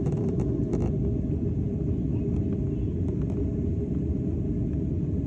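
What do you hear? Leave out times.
Steady, loud low rumble of a vehicle in motion.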